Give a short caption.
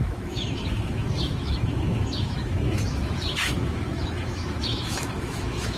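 Small birds chirping on and off, short high chirps scattered throughout, over a steady low background rumble, with a few sharp clicks.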